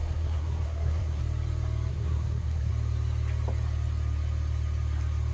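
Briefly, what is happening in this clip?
2008 BMW M6 convertible's V10 engine idling steadily while its power soft top is raised, with faint whirring and clicks from the top mechanism over the engine.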